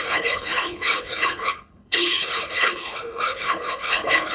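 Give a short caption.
A wire whisk scraping quickly around a metal pot as it whisks a thickening milk and cream sauce, in rapid, even strokes.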